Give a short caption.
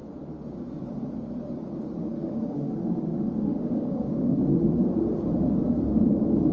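Jet engine noise from the twin GE90-115B turbofans of a Boeing 777-300ER on final approach with its landing gear down.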